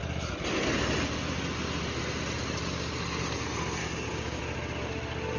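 Gravely zero-turn riding mower running steadily while mowing overgrown weeds, with a brief rush of noise about half a second in.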